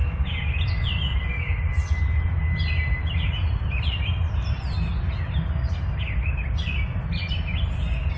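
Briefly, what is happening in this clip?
Freight train's diesel locomotives giving a steady low rumble.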